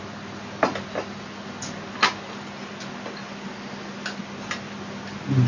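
Scattered light clicks of a spoon and chopsticks against small ceramic rice bowls, about six separate taps at uneven intervals, with a soft low thump near the end.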